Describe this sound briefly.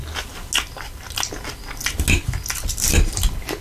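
Close-miked chewing of a leafy green salad, with steady rhythmic crunching and wet mouth sounds.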